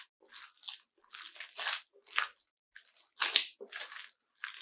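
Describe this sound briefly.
Hands mixing a wet, seed-laden bread dough of soaked flaxseed, oats and sesame with flour in a glass bowl.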